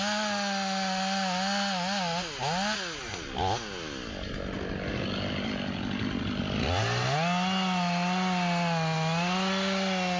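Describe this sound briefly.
Stihl chainsaw cutting through a pine trunk: the engine revs up to full throttle in two long bursts.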